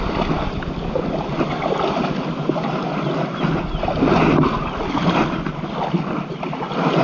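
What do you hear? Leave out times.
Shallow water lapping and sloshing around an outrigger fishing boat as it is shifted off the sand, with a few sharp knocks.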